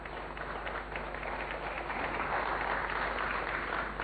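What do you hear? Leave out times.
Audience applause.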